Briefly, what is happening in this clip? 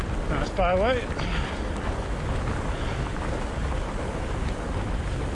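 Wind buffeting a helmet or bar-mounted action camera's microphone, mixed with the rumble of mountain bike tyres rolling over a grassy track.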